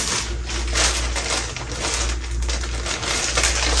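Rustling and crinkling of clothes and packaging being handled, many small irregular crackles, over a low steady hum.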